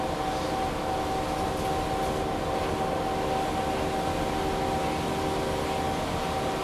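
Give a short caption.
Mercedes-Benz O530 Citaro city bus driving at a steady speed, heard from inside: an even rumble with a steady whine from the drivetrain.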